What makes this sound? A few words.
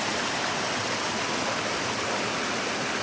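stream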